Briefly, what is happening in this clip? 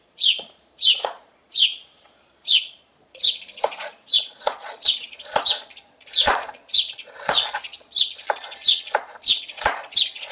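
A knife cutting onion on a wooden cutting board.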